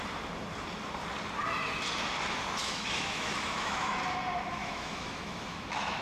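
Ice hockey rink during play: a steady arena hum with skates scraping on the ice and a few sharp clacks, about one and a half to two and a half seconds in and again near the end, under faint distant voices.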